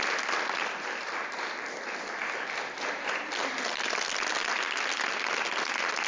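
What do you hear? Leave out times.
Theatre audience applauding a curtain call, a dense, even clatter of many hands.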